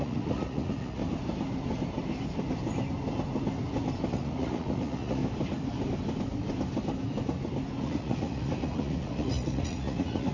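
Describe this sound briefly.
Ore-train wagons rolling past close by: a steady rumble and clatter of steel wheels on the rails.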